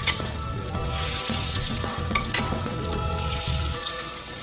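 Hot olive oil sizzling in a frying pan, the hiss swelling and easing in waves.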